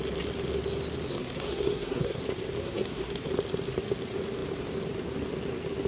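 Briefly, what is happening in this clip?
Panties burning in a stainless steel pot of milk and honey, with scattered small crackles and pops over a steady low hum.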